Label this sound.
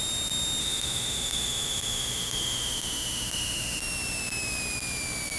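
electrical whine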